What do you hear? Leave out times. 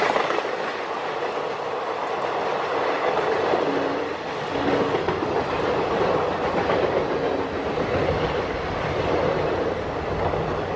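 An express train's passenger coaches pass at speed close by, their wheels clattering over the rail joints in a continuous clickety-clack.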